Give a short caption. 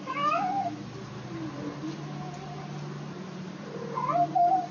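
Domestic cat yowling while pinned beneath a dog that is mounting it.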